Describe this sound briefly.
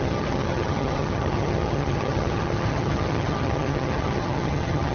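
Cessna 172's piston engine and propeller running steadily, heard inside the cabin during a landing approach: a constant loud drone over a wide rushing hiss.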